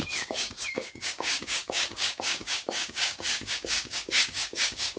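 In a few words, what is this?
balloon pump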